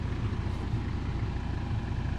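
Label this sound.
car engine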